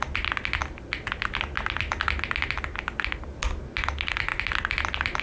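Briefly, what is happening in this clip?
Steady, fast typing on an Owlab Spring mechanical keyboard built with an FR4 plate, lubed and filmed Owlab Tungsten linear switches, Durock v2 stabilizers and CannonCaps Hydrangea keycaps.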